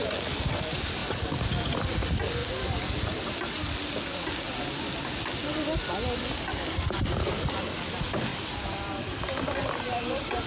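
Chicken, onion rings and zucchini slices sizzling on a hot stainless-steel barbecue hotplate, a steady hiss with a few sharp clicks.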